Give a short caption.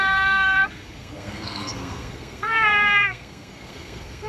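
Beluga whale vocalising in air: a series of mewing, whistle-like calls, one long falling whistle.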